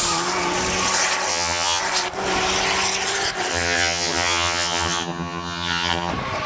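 Drift car passing close while sliding: engine held at a steady pitch under throttle, over a wide tyre-squeal hiss. The engine note and tyre noise drop away about four and a half seconds in as the car pulls off.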